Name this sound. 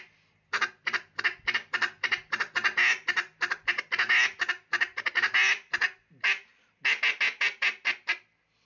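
duck call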